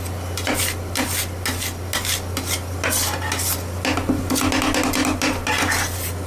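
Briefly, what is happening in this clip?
Metal spatulas scraping, spreading and tapping on a stainless-steel cold-plate pan, working an ice cream base with crushed Oreo cookies as it freezes.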